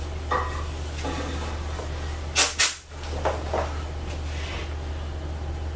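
Scattered knocks and clatter of tools and metal parts being handled at a workbench, loudest as two sharp clacks about two and a half seconds in, over a steady low hum.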